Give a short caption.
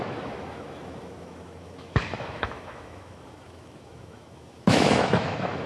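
Aerial fireworks shells bursting.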